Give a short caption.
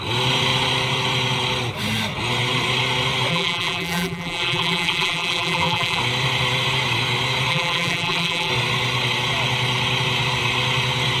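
Tube-well drilling rig running steadily, its engine drone mixed with a strong hiss.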